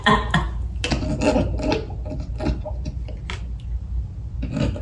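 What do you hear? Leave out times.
A woman laughing hard.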